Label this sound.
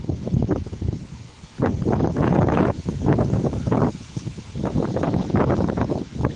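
wind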